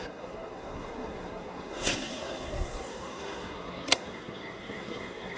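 A cast with a spinning rod and reel: a swish about one and a half seconds in as line hisses off the spool, a sharp click about three and a half seconds in as the bail snaps shut, then the reel being cranked with a light, even ticking of about three a second. A steady outdoor hiss from the creek lies underneath.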